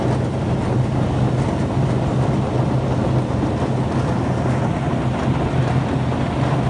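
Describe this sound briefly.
Golf ball washing machine running: a steady low hum under the dense rattle and splash of golf balls churning against each other in water-sprayed troughs.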